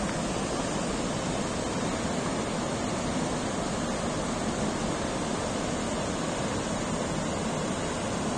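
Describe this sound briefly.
Steady, unbroken rush of a tall jungle waterfall and the rocky cascades and stream below it.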